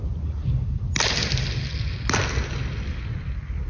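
A cricket ball cracked off a bat, then a second, softer knock about a second later, each ringing out in the echo of a large indoor sports hall.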